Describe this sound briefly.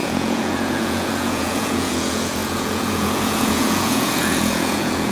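Several quarter midget race cars' small single-cylinder engines buzzing as they lap a short oval, their pitch rising and falling through the turns.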